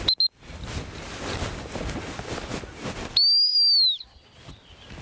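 Dog training whistle blown as a command to a working bird dog: a short toot about a third of a second in, then a loud single blast of just under a second about three and a half seconds in, its pitch arching slightly and dropping away as it ends.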